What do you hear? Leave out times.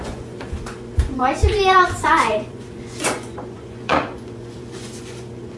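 A few sharp knocks and clatters of kitchen things being handled on a table and counter.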